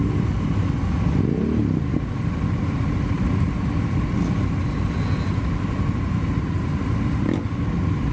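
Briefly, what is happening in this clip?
Many motorcycle engines idling together in a stationary pack, with engines revved briefly now and then.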